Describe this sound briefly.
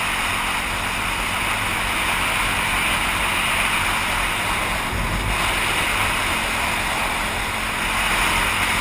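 Steady wind rushing over a helmet-mounted camera's microphone while riding a dirt bike at road speed.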